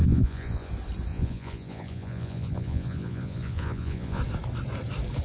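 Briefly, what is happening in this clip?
Malinois puppy chewing on a small object.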